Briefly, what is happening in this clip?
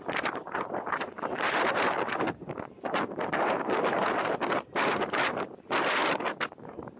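Wind buffeting the microphone in loud, irregular gusts aboard a moving car ferry.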